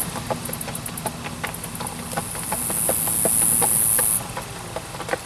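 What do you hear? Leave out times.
Missouri Fox Trotter gelding's hooves striking a gravel and dirt track under saddle.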